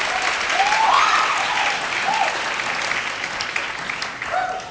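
Audience applauding, with a few short cheers rising over the clapping. The applause peaks about a second in and dies away near the end.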